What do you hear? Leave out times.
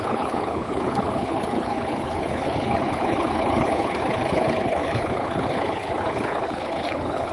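Swaraj 855 FE tractor's three-cylinder diesel engine running steadily under load as it pulls a mounted plough through dry soil.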